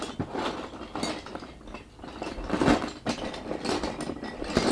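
Wooden Lincoln Logs clattering and knocking together as a hand rummages through a clear plastic storage bin full of them, in several irregular bursts of clicks.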